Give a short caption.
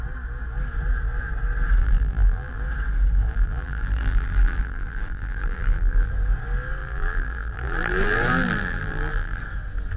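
Snowmobile engine running while the sled is ridden through deep snow, its pitch rising and falling as the throttle is worked.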